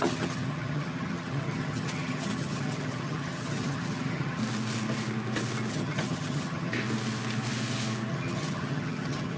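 Foil deco mesh rustling and crinkling softly as it is handled, over a steady low hum.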